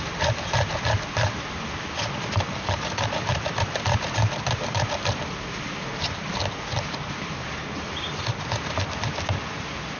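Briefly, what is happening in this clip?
A green pepper being grated on a metal box grater.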